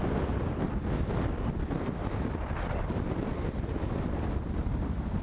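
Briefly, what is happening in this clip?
Heavy wind buffeting on the microphone over a motorcycle's running engine, riding at speed in traffic.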